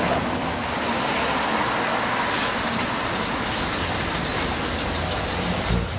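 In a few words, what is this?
noise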